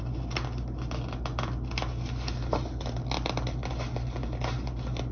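Clear plastic stickers being peeled by hand off their sticker sheet: a faint, irregular run of small crinkles and ticks.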